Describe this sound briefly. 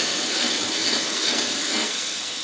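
Vertical belt sander running with an epoxy-soaked corn cob handle pressed against the abrasive belt.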